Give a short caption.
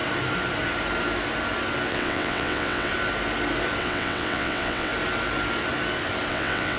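Steady whoosh and hum of a running motor-driven blower with a thin high whine over it.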